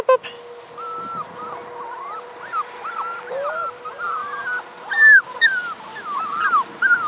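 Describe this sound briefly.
Braque du Bourbonnais puppies whining and yipping.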